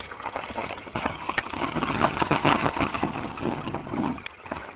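A mountain bike rolling past close by on a snowy trail and onto a wooden plank bridge: tyres crunching and the bike rattling, with many small clicks. It is loudest in the middle and then fades as the bike moves away.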